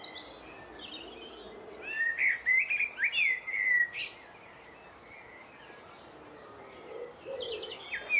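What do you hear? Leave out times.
Songbird singing.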